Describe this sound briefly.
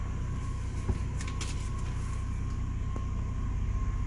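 BMW X5 E53 engine idling steadily, heard from inside the cabin as a low hum.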